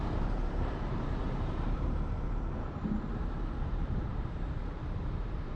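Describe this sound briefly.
Diesel engine of a 75-ton rotator heavy wrecker running steadily, a low, even drone.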